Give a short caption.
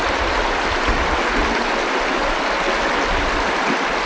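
River current rushing steadily over stones in a shallow riffle, an even hiss of running water.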